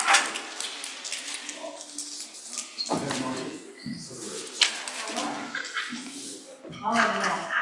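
Indistinct low voices in a room, with a couple of sharp knocks, one about half a second in and one just past the middle.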